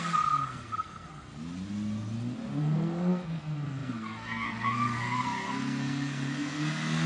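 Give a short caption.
FSO Polonez with a swapped 2.0 BMW engine drifting, the engine revving up and falling back again and again, with the tyres squealing several times.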